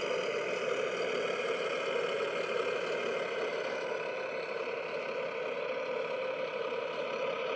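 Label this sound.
RC dump truck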